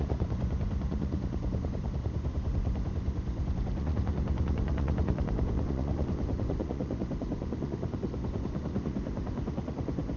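Helicopter rotor blades chopping in a fast, even rhythm over a steady engine drone, a little louder about halfway through.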